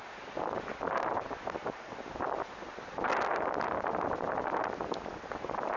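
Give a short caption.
Irregular bursts of rustling, buffeting noise on the camera's microphone over a steady background hiss.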